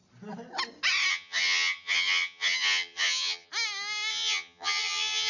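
Husky puppy yelping: about five short high cries at roughly two a second, then two longer wavering howls.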